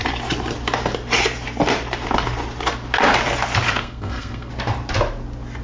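Cardboard box and clear plastic blister tray being handled, with rustling and crinkling and scattered sharp clicks. The loudest is a single crisp click about three seconds in.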